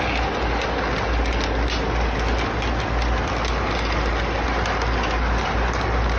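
Toy model train running on its track: a Santa Fe-painted diesel locomotive pulling freight cars, a steady rolling hum with many light clicks as the wheels pass over rail joints, under steady background noise.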